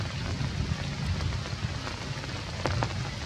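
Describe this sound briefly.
Steady rain falling on forest leaves, a constant hiss with scattered sharp taps of single drops.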